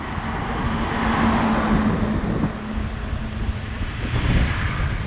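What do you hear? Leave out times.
Road traffic noise: a motor vehicle passing.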